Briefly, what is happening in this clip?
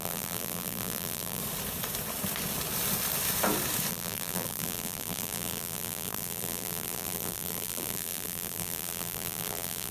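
Atlantic salmon steaks sizzling on a hot grill, a steady hiss of juices and oil on the grates. Scattered light clicks run through it.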